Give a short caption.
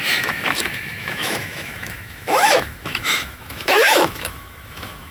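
Zipper on a padded fabric model-glider cover being drawn closed around the tail.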